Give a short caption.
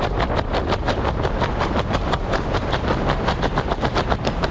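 Wind rushing past the microphone under an open reserve parachute.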